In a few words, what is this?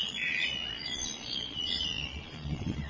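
bird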